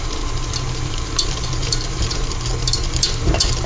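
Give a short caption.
KitchenAid stand mixer running steadily, its flat beater turning through thick brownie batter.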